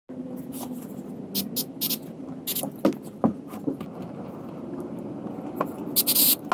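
Hands handling and folding fabric over a PVC pipe frame: scattered rustles and light knocks over a steady low hum. About six seconds in comes a brief hiss from an aerosol spray can, followed at once by a sharp click.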